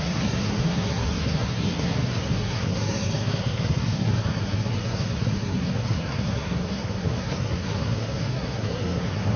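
Steady outdoor background rumble and hiss, with faint, fast, regular high ticking through the first half.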